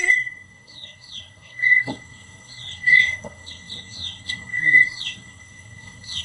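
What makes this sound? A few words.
oriole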